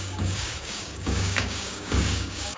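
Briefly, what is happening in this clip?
A scrub pad rubbing cleaning liquid over a wood-grain bathroom door.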